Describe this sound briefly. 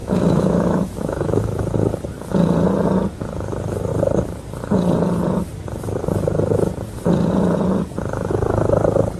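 Domestic cat purring steadily close up.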